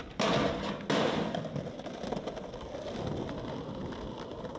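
Skateboard trick: two sharp cracks of the board less than a second apart, about half a second in, then the wheels rolling steadily on concrete paving.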